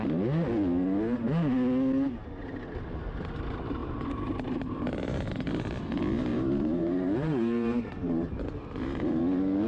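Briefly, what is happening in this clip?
Honda CR250 single-cylinder two-stroke motocross engine heard on board, revving up and dropping back over and over as the rider works the throttle.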